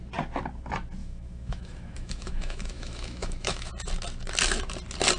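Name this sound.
card pack wrapper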